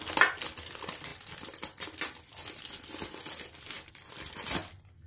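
Clear plastic bag crinkling and rustling as a braided clutch hose is pulled out of it by hand. The crinkling dies down near the end.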